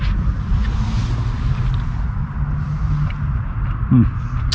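Light clicks of plastic cutlery on a plastic camping bowl as food is cut and eaten, over a low steady hum of outdoor background. Near the end, a man's appreciative "mm" while tasting the food.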